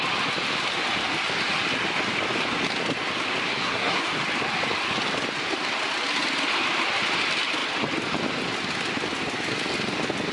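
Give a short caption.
Ride-on miniature live-steam tank locomotive running along the track, heard from the car it pulls: a steady rush of running noise that holds evenly throughout.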